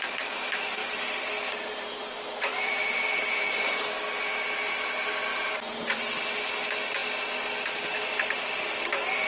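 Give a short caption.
Small electric motor running steadily, the milling machine's table power feed carrying the clamped tailstock under a dial test indicator.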